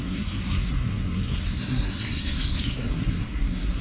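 Small birds chirping, a quick cluster of high twittering calls about one to two and a half seconds in, over a steady low rumble.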